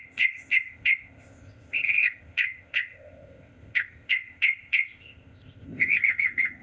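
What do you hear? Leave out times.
Female yellow-vented bulbul (trucukan) giving its "cuk cuk" call to a male.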